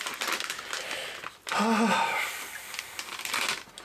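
Crinkly plastic snack packet rustling and crackling as a piece of dried fish is pulled out of it. A short voiced grunt or hum comes about two seconds in, and the crackling picks up again near the end.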